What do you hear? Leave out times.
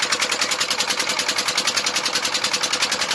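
An 8 hp single-cylinder diesel boat engine running with a fast, even chugging beat.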